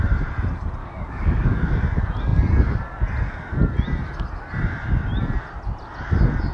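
Harsh cawing bird calls repeating about every second and a half, over a steady low rumble of road traffic.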